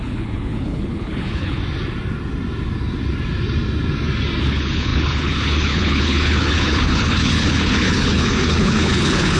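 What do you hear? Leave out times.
A steady aircraft-engine noise that grows louder throughout, like a plane approaching.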